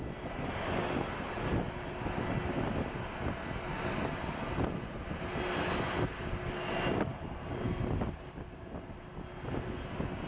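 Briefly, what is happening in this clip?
Twin-engine widebody jet airliner at takeoff thrust: a loud, steady jet roar with a faint steady whine in it, as it rolls for takeoff and climbs out.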